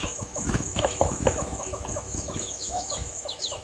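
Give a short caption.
Many wild birds calling at once in short, quick falling notes, over a steady high-pitched insect drone.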